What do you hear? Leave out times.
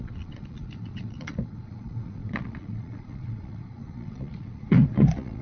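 Metal clicks and knocks from a Solex 28 PICT-1 carburetor being handled and taken apart by hand on a workbench.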